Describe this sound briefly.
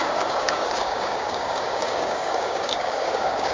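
LGB battery-powered Corpet-Louvet model locomotives running with their coaches and wagons on garden track: a steady whir of motors and gears, with wheels clicking over the rail joints.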